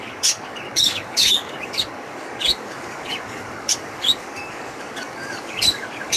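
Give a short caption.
Small pet parrots in an aviary, budgerigars and a cockatiel, chattering and chirping as a dense, overlapping chorus.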